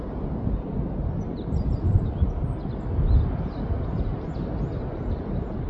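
Beach ambience: a steady, fluctuating low noise of waves and wind. From about one and a half seconds in, faint high chirps repeat over it.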